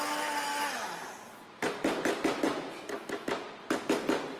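A small electric blender's motor running steadily, then winding down with a falling pitch about a second in. After that come light irregular taps and clinks, a spoon knocking against a glass as a thick cream is spooned out.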